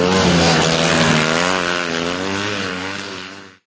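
Citroën 2CV autocross car's air-cooled flat-twin engine running, its pitch wavering up and down as it fades away, then cutting off just before the end.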